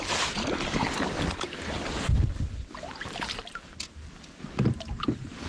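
A small hooked fish splashing at the water's surface as it is reeled to the side of the boat and swung out, with scattered clicks and one loud thump about two seconds in.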